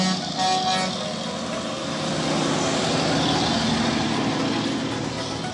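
Kenworth tractor-trailer sounding two short air-horn blasts, then its diesel engine and tyres passing close by, loudest about three and a half seconds in and then fading.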